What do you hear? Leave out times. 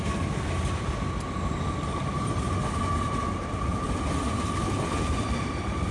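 Hitachi Azuma high-speed train pulling out and accelerating past: a rumble of wheels and running gear under a steady whine that rises slowly in pitch as it gathers speed.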